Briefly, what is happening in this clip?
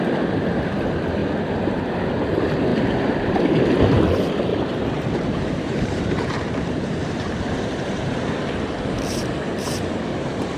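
Small sea waves washing and breaking over shoreline rocks: a steady rushing surf that swells and eases.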